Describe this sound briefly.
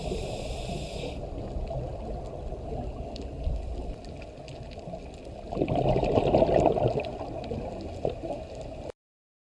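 Underwater ambience heard through a camera housing: a steady muffled rumble.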